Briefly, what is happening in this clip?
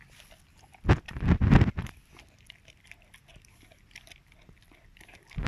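Rottweiler crunching and chewing a lamb bone, with sharp cracks of bone now and then.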